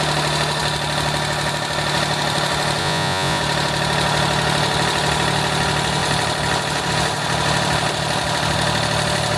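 Compact tractor engine idling steadily.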